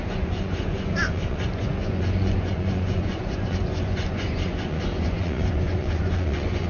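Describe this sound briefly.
Wind buffeting a small action-camera microphone: a steady low rumble that rises and falls, with faint ticking above it.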